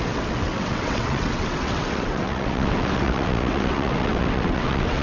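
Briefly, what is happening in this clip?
Loud, steady rush of whitewater rapids on the Upper Youghiogheny, heard from a kayak running the rapid.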